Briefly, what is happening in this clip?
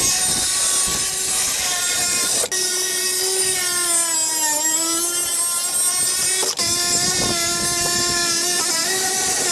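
Circular saw trimming plywood, its motor whine dipping in pitch under load and recovering, in a few short stretches.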